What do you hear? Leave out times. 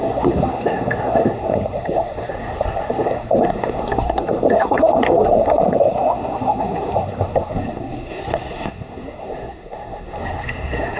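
Divers' exhaust bubbles bubbling and gurgling, heard underwater, in bursts separated by quieter stretches.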